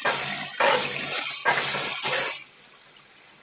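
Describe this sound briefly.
Spice paste sizzling in oil in an aluminium pot while a metal spatula stirs and scrapes it, with sharp clinks of the spatula against the pot. Pieces of koral (barramundi) fish are added and stirred through.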